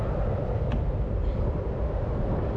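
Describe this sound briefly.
Steady low rumble and hum of a ship's machinery heard on deck, mixed with wind on the microphone, with a couple of faint clicks as the enclosed lifeboat's hatch is opened.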